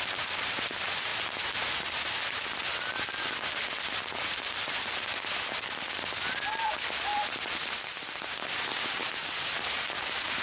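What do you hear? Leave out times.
Steady rain falling on the leaves of forest trees, a dense patter of drops. A few faint short chirps sound now and then through it.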